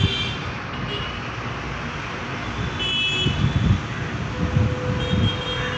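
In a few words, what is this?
traffic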